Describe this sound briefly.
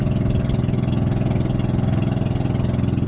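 Engine of a bangka outrigger boat running steadily under way, one unchanging low note.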